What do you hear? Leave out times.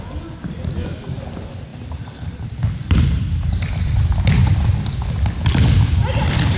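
Basketball game sounds in a gym with a hardwood floor: a ball bouncing, many short, high sneaker squeaks, and the voices of players and spectators ringing in the large hall.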